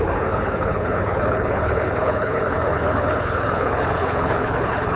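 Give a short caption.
Kawasaki FH680V V-twin engine on a zero-turn riding mower running steadily after a complete rebuild.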